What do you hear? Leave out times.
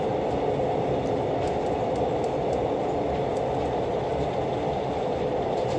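Cabin noise of a Korail Mugunghwa-ho RDC diesel railcar running between stations: a steady low drone of engine and wheels on the track.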